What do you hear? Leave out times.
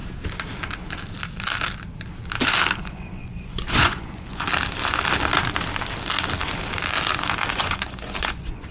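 A hand pressing, patting and raking through a tray of dry crushed chalk crumbs (cornstarch and calcium carbonate reform with gym chalk and bits of dried rose and leaf), giving irregular crunching and crackling with sharp snaps.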